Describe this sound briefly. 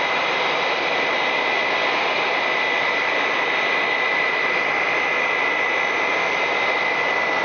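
Airbus A320-family jet airliner running during pushback: a steady jet roar with a high, even whine.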